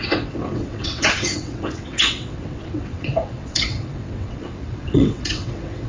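A metal spoon and fork cut into a bakso meatball and scrape a ceramic bowl. There are about half a dozen short clinks and scrapes, the loudest about two seconds in, with soft eating sounds between them.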